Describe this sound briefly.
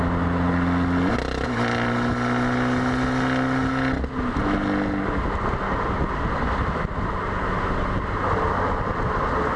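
Fiat Abarth 595's turbocharged 1.4-litre four-cylinder exhaust droning steadily at motorway cruise, with wind noise on the microphone.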